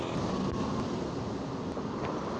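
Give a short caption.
Road traffic at a street crossing: a steady noise of cars passing.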